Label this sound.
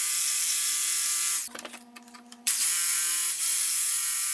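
jigsaw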